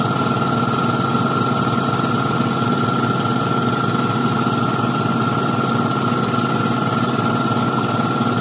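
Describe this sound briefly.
A motor running steadily, with a constant high whine over a fast low rumble.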